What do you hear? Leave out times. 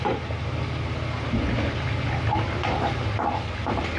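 Chicken pieces deep-frying in hot ghee in a large wok, bubbling and sizzling steadily as they brown, with irregular clicks and scrapes of a metal spatula against the pan.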